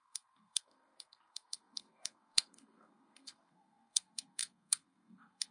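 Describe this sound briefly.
Small neodymium magnet balls snapping together: a series of sharp clicks.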